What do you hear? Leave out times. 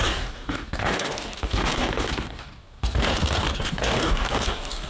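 Downhill mountain bikes ridden fast over dirt and roots: tyres crunching and skidding on loose soil, with the chain and frame rattling and knocking over bumps, and swells of rushing noise as riders pass close.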